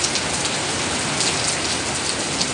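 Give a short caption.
Steady rain falling, with many close drops ticking against nearby surfaces.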